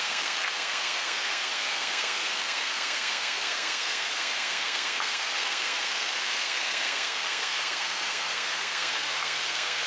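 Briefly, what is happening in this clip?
Steady rushing of a river, with a few faint taps of a knife on a wooden cutting board as a bell pepper is sliced.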